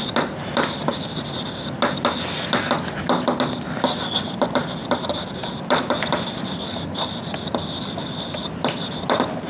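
Chalk writing on a blackboard: an irregular run of sharp taps and short scratches as letters are written, several a second with brief pauses.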